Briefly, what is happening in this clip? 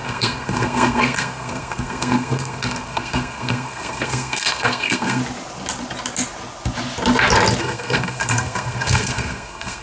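Plastic K'nex rods and connectors clicking and snapping together as they are fitted by hand, with irregular light clicks and clatter.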